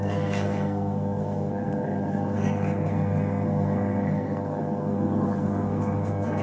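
A steady hum with many overtones throughout. A few brief scrapes of a small knife peeling a vegetable come through about half a second in, around two and a half seconds in and near the end.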